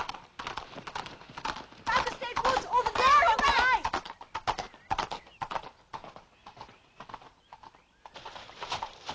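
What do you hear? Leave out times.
Horse's hooves clip-clopping in a quick, uneven rhythm on a paved road.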